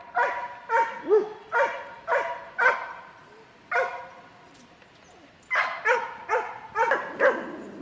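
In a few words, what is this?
dog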